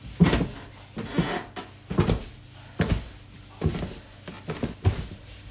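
Footsteps going down a staircase: steady, evenly spaced thumps, a little more than one a second, over a low steady hum.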